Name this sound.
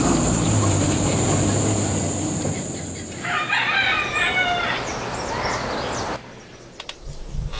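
rooster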